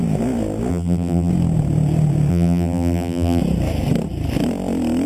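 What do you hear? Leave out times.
Motocross bike engine ridden hard, close up from the rider's own machine, its revs rising and falling again and again with short breaks as the throttle is opened and shut, under a constant rush of wind and track noise.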